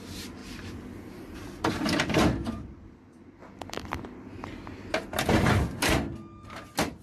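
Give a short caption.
Plastic front door and covers of a Sharp AR-6023N copier being handled and pushed shut, a string of separate knocks, clacks and latch clicks.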